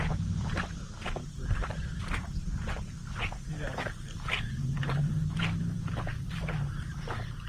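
Footsteps on the riverbank: a steady run of short, irregular steps, about two or three a second, over a low steady rumble.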